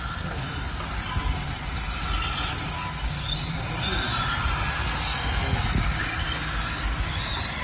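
1/10-scale RC touring cars' motors whining faintly, the pitch rising and falling again and again as the cars speed up and slow down around the course, over a constant low rumble.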